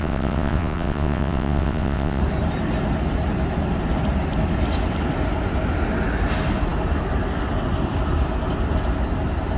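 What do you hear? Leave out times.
Freight train rolling past with a steady low rumble, light high squeaks from the wheels, and a few short sharp noises from the cars.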